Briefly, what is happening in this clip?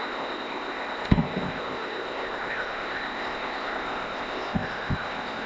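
Freight train of covered wagons rolling away along the main line, a steady rumbling noise with a few sharp knocks from the wheels and wagons.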